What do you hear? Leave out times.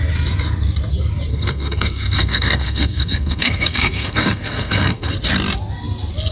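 A small rohu fish being scaled and cut on a boti, the upright curved kitchen blade: irregular scraping of scales and flesh against the metal edge with crisp clicks.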